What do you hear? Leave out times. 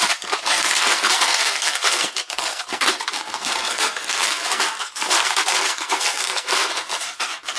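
Inflated white 260 latex modelling balloon rubbing against itself and the hands as it is twisted and wrapped, a dense run of rubbing with many small clicks that starts after a brief silence.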